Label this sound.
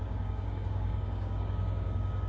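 diesel locomotive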